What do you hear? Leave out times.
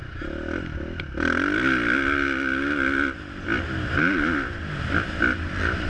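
Motocross bike engine heard from the rider's helmet, revving hard and falling away again and again as the throttle is worked over the jumps, its pitch rising and dropping in quick sweeps.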